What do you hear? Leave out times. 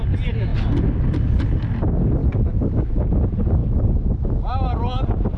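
Wind buffeting the microphone aboard a sailing yacht under way.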